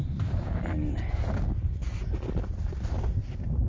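Wind buffeting the microphone in a steady low rumble, with a few irregular footsteps in snow.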